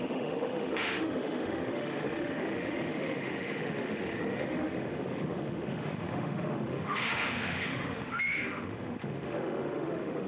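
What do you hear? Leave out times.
Storm wind rushing on an early-1930s film soundtrack.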